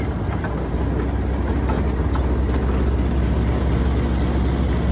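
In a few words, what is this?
engine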